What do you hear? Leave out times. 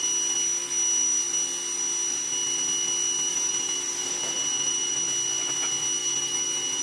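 Greenworks 2000 PSI electric pressure washer running steadily, its motor and pump giving a constant high whine under the hiss of the water jet spraying against the truck.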